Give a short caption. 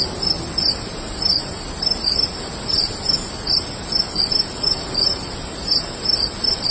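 Crickets chirping quietly.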